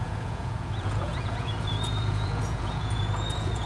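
Small Komatsu crawler dozer's diesel engine running steadily with a low hum as it pushes soil, with birds chirping over it.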